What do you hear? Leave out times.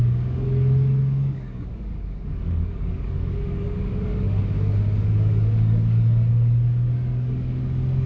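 Engine drone and road noise inside a moving vehicle.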